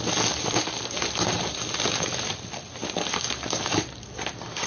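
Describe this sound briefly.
A shipping parcel and its protective packing being opened and handled by hand: irregular crinkling and rustling with sharp crackles.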